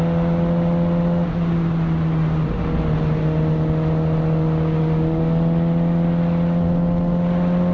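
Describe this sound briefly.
Sport bike engine heard from the rider's seat, running steadily at cruising revs; the note dips briefly and steps to a new pitch a few times as gears are changed, rising or sagging slowly in between.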